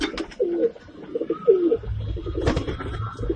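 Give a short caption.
A flock of Indian high-flyer pigeons cooing, many low coos overlapping almost without pause, with a few sharp clicks or knocks among them.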